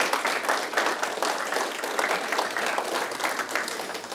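Audience applauding: dense, steady clapping from many hands that tapers off near the end.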